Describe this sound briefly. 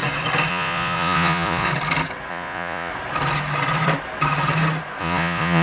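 Wood lathe running while a hand-held turning tool cuts a spinning wooden cylinder: a steady motor hum under a continuous, irregular scraping of the tool shaving the wood.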